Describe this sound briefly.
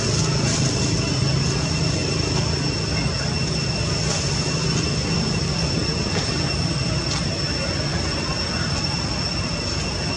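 Steady outdoor background noise.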